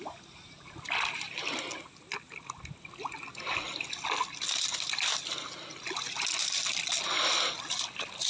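Hands sloshing and splashing through shallow muddy water in irregular bursts, groping in the mud for freshwater clams, with a few sharp clicks among the splashes.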